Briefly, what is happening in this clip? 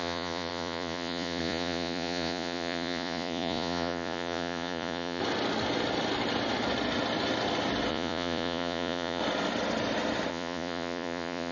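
Heavy truck diesel engines running steadily as a Ural 6x6 stuck axle-deep in mud is pulled by a KAMAZ on a tow cable.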